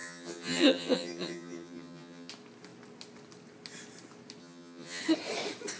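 Dog licking and smacking its lips at peanut butter on its nose: quick wet clicks and slurps in two short bursts, one about half a second in and another near the end.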